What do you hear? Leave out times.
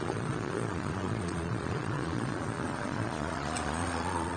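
Road traffic.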